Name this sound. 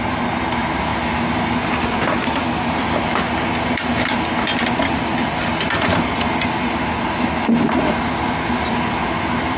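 computer case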